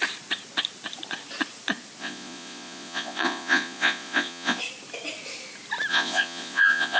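A dog moving about, its claws giving irregular light clicks on a hard floor, with a few short high whines about five and a half seconds in.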